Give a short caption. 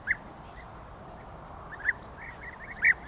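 European bee-eaters calling.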